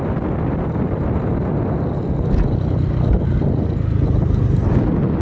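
Suzuki Raider 150 Fi motorcycle ridden at speed, heard from the rider's seat: the single-cylinder engine under a steady rush of wind noise. The sound dips briefly near the end.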